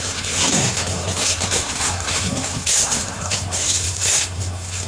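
Plastic mailer bags and packaging rustling and crinkling as they are handled and unwrapped, in irregular crackles with a louder crinkle about three seconds in, over a steady low hum.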